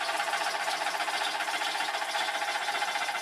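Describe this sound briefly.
A turning tool cutting into a large pine blank spinning on a wood lathe: a steady rough rush of shavings with a fast, rhythmic chatter.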